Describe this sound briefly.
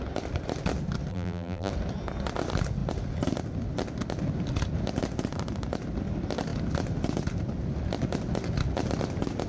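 Fireworks display.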